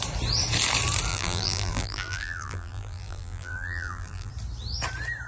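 A bird repeating a short two-part call about every second and a half: a quick high upward note, then a lower whistle that rises and falls. A brief rustling noise comes about a second in.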